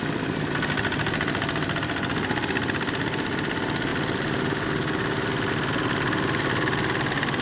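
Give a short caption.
Single-cylinder diesel engines of Kubota RT120 two-wheel power tillers running steadily under load while pulling trailers of rice sacks.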